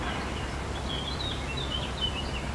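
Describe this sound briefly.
A small bird chirping in the background in two runs of short high notes.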